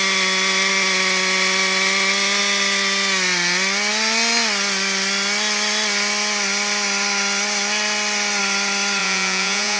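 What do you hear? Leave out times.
Two-stroke chainsaw running at full throttle while cutting deep into a large log.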